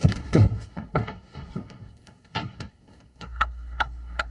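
Time bomb's clock ticking steadily, about two and a half ticks a second over a low hum, starting about three and a half seconds in. Before it comes a run of irregular knocks and thuds.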